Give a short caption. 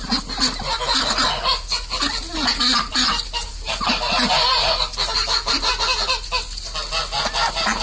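A flock of white domestic ducks calling over and over with honking quacks.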